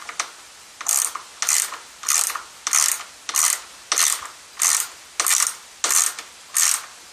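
Hand ratchet with a 10 mm socket tightening a bolt in steady back-and-forth strokes. Each stroke is a quick run of ratchet clicks, about one every two-thirds of a second, starting about a second in.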